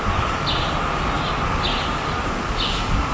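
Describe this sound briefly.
Low steady rumble and hum of an electric light-rail train at the platform.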